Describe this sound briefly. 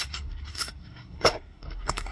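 Foil Pokémon booster pack (Brilliant Stars) being handled and torn open: irregular crinkling and crackling of the wrapper, with a few sharper crackles.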